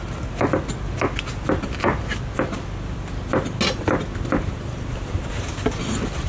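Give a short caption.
Knife chopping lotus root on a round wooden cutting board. A few lone knocks come first.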